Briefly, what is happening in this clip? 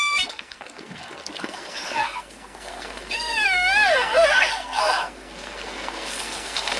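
Killer whale calls over a watery hiss: one sharply rising.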